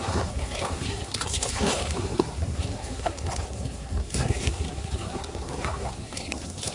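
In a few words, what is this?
wading water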